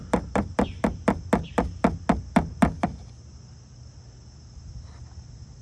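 A spoon tapped quickly against a plastic cup, about a dozen sharp taps at roughly four a second, stopping about three seconds in, while cement is poured into a small plastic cup form. A steady high buzz of insects runs underneath.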